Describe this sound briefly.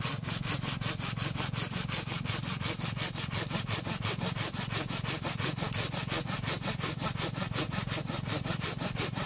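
Hand pruning saw cutting through a jackfruit branch in rapid, even back-and-forth strokes.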